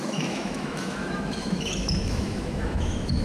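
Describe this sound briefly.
Badminton games in a large wooden-floored hall: many short, high squeaks of court shoes on the floor, a few sharp clicks of rackets hitting shuttlecocks, and distant players' voices.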